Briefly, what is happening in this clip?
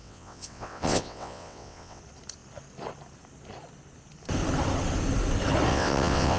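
Scattered footsteps and rustling of tent gear on dry grass.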